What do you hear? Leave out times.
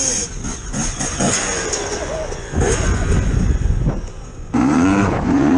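Enduro dirt bike engine revving up and down under load on a steep dirt hill climb.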